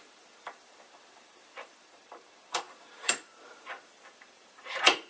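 A steel lathe dead center being handled and pushed into the tailstock quill's Morse taper 2 socket: a few scattered, irregular light metal clicks and taps, with the loudest click near the end.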